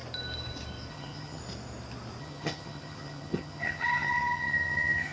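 A rooster crowing once, about three and a half seconds in: a few broken notes that run into one held call lasting well over a second.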